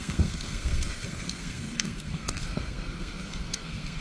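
Tongs clicking now and then against a portable propane grill's cast-iron griddle and a plate as the last grilled food is lifted off, over a faint steady hiss from the hot grill.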